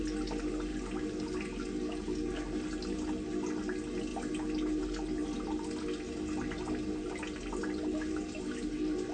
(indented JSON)
{
  "title": "Utena, Lithuania, inside rain well",
  "date": "2020-11-24 17:40:00",
  "description": "Rain/sewerage well in car parking. small microphones inside the well.",
  "latitude": "55.50",
  "longitude": "25.59",
  "altitude": "106",
  "timezone": "Europe/Vilnius"
}